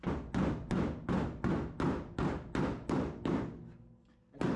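Hammer blows on the sheet-metal front body panel of a 1979 Ford F250, knocking out a dent. A quick run of about ten strikes, roughly three a second, each ringing briefly, then a short pause and two more strikes near the end.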